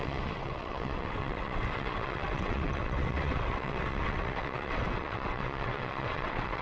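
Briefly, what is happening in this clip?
Track sound of an express passenger train running through a station without stopping, heard from the doorway of a moving coach: a steady rumble of wheels on rail.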